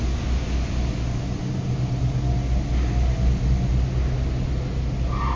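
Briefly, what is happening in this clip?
A steady low mechanical hum.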